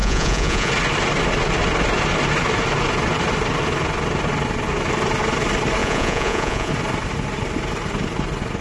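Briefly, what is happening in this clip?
Car wash machinery heard from inside the car's cabin.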